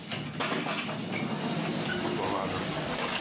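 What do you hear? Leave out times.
1967 Flohr-Otis traction elevator car stopping and its doors opening.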